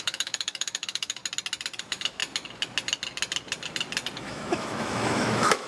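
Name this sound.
fuel nozzle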